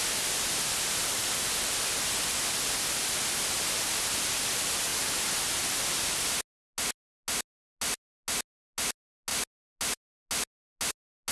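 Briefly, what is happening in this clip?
Loud, steady hiss of white noise like radio static.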